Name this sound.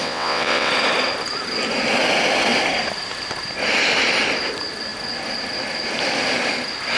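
insects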